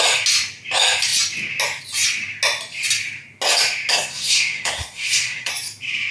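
Steel spoon scraping and clinking against a stainless steel thali while scooping chopped onion, a quick run of short metallic scrapes about two or three a second.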